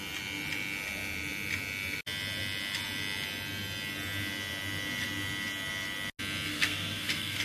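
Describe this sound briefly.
Xiaomi Grooming Kit Pro trimmer running with its precision blade attachment, a steady electric buzz as it trims beard hair along the face. The buzz breaks off for an instant a few times.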